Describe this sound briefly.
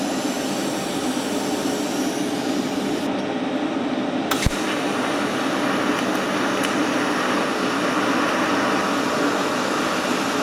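TIG arc welding steel motor mount plates with a Prime Weld TIG 200 inverter welder: a steady hiss and hum that shifts in tone several times as the weld goes on, with a few sharp clicks.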